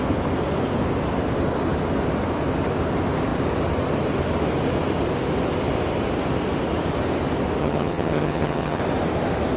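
Steady, unbroken rush of water pouring over a dam spillway and churning the river below it.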